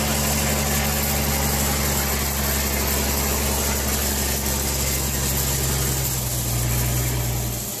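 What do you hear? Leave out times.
A heavy vehicle engine idling steadily.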